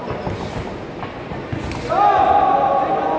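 A few dull thuds from the fighters' strikes and footwork on the ring in the first half, then, a little past the middle, a long, loud, held shout from a voice at ringside lasting about a second and a half.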